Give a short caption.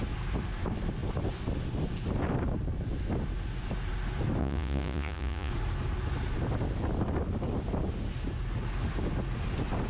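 Fishing boat running at sea: a steady engine drone mixed with wind buffeting the microphone and the rush of the wake.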